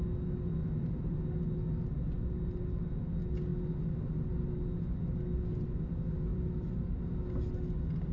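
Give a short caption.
Airbus A321 cabin noise while taxiing: the engines running at idle as a steady, even rumble, with a low hum and a higher hum that pulses regularly.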